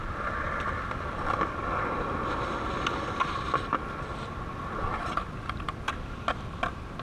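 Skateboard wheels rolling steadily over concrete, with a string of sharp clicks and knocks from about three seconds in.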